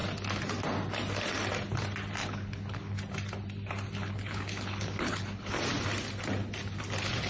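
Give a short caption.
Plastic shrink-wrap around a rolled memory foam mattress crinkling and rustling in irregular bursts as hands pull at it, over a faint steady low hum.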